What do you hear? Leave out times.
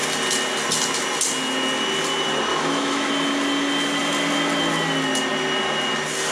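Oreck upright vacuum cleaner running with a steady motor whine whose pitch steps slightly up and down a few times, while it sucks up scattered debris from a rug with frequent sharp clicks and rattles.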